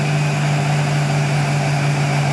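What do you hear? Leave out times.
Moulinex Masterchef 650 food processor motor starting up.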